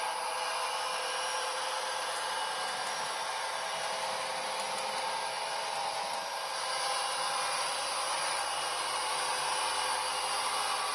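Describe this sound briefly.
Steady simulated EMD diesel engine sound from the SoundTraxx Econami decoders of two HO-scale Athearn SD40-2 model locomotives, played through small sugar-cube speakers as the models run.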